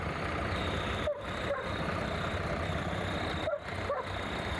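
Several vintage tractor engines running steadily at low speed as the tractors drive slowly past close by. The nearest is a red-and-grey Massey Ferguson 35.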